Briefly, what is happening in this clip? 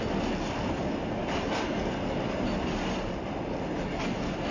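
Suburban train running along the track, heard from inside its rear vestibule: a steady rumble of wheels on rails, with sharp clicks now and then.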